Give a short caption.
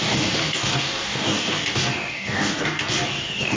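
Old stationary engine running slowly.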